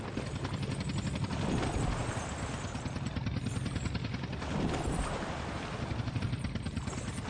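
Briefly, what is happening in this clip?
Tractor engine running with a rapid, even chugging.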